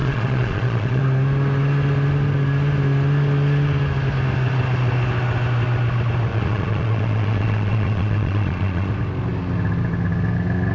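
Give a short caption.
Snowmobile engine running steadily at cruising speed.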